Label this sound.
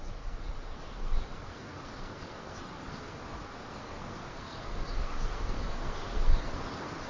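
bird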